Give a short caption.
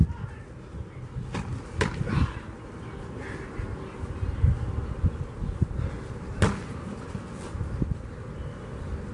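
Boxing gloves smacking as punches land during sparring, in sharp, scattered hits at irregular moments. Under them runs a low, uneven rumble of wind on the microphone.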